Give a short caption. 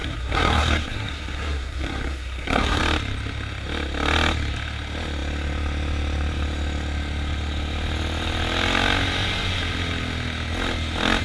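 ATV engine running as it drives over a rough dirt field track, its pitch rising and falling with the throttle. Frequent short clatters and knocks from the machine jolting over the bumps.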